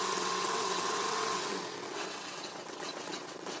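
Small methanol-fuelled glow engine of a model airplane running with a steady buzzing note, then dying away with a falling pitch about two seconds in: the engine stalls.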